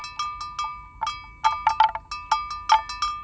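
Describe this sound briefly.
Bells worn by grazing water buffaloes, clanking irregularly over and over as the animals move, each stroke ringing with a clear tone, with a few brief pauses.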